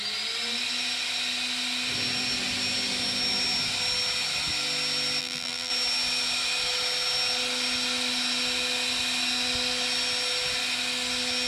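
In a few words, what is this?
CNC router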